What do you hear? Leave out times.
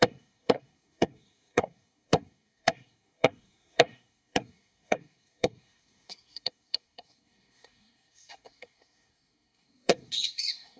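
Hammer blows on a steel drift set in the bore of a John Deere tractor's front wheel hub, knocking out the old bearing parts.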